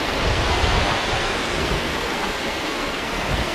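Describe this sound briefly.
Water rushing steadily over a weir.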